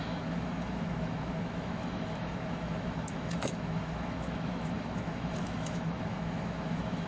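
A small motor running with a steady hum, and one sharp click or tap about three and a half seconds in.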